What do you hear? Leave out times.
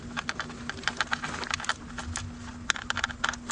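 Bundled e-bike wires and bullet connectors clicking and rustling as they are handled and drawn out of the frame.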